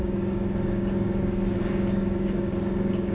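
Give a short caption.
Car engine and road noise, heard from inside the cabin while driving at a steady speed, as a constant drone.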